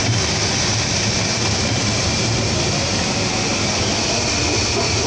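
Chopped gourd and onions frying in oil in a pan: a steady sizzling hiss.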